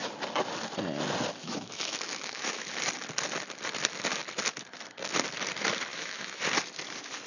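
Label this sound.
plastic bag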